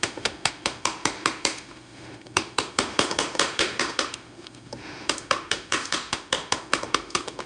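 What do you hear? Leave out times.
Heavy knife handle tapping rapidly on the skin of a cut pomegranate held over a steel bowl, knocking the seeds loose.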